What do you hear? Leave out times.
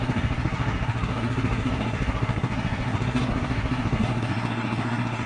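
Gas engine of a Woodland Mills HM130MAX bandsaw sawmill running steadily while the blade cuts a frozen balsam fir log.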